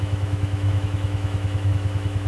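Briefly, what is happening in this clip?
Steady background hum of an air traffic control tape recording while nobody is transmitting: a low hum with a few thin steady tones above it, unchanging throughout.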